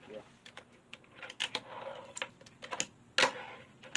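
Tech Deck fingerboard clacking on a wooden tabletop: a scattered series of sharp clicks as the little board's deck and wheels strike the table during tricks, the loudest about three and a half seconds in.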